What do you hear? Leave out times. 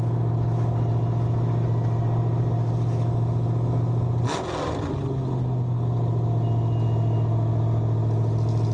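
Demolition derby Chevy truck's LS1 V8 idling loud and steady inside the stripped cab.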